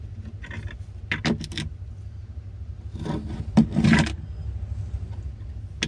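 An old plastic bilge pump being twisted and pried loose from its mount and lifted out: a string of short plastic scrapes, clicks and knocks, the loudest a sharp knock a bit past halfway. A steady low rumble runs underneath.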